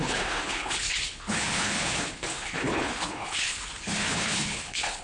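Water splashing and sloshing in irregular bursts, about one a second, as water is scooped with a dipper and a washing machine's dirty tub is scrubbed and rinsed.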